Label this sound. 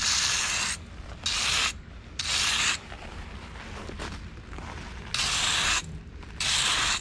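trowel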